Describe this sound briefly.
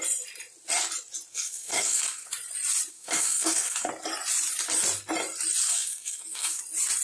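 Metal spoon scraping and clinking against a frying pan as pan-roasted green chillies are stirred and turned, in many short, irregular strokes.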